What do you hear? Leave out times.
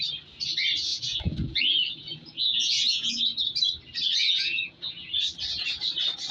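A cage full of cockatiels chirping, many short overlapping calls without a break.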